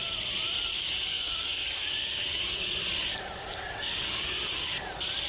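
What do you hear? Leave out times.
Torro 1/16-scale RC Sturmtiger model tank driving, its electric drive motors and gearboxes whining, the pitch rising and falling with speed and steering.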